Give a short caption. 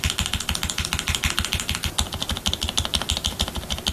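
Fast typing on a mechanical keyboard with an aluminium plate and ABS keycaps, in short runs switching from one set of switches to the next.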